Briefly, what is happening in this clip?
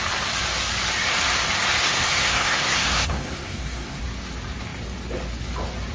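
Chopped onions sizzling as they fry in hot palm oil in a stainless steel pan, stirred with a silicone spatula.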